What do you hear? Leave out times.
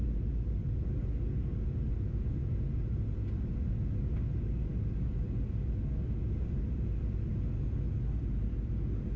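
Airplane cabin noise: a steady, loud, low drone of engine and rushing air, with a faint constant hum.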